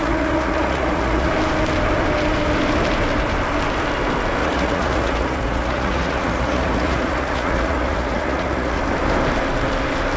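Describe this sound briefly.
Riding an electric bike.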